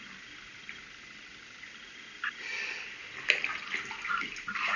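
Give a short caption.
Bathtub water sloshing and splashing around shoe-clad feet moving under the surface.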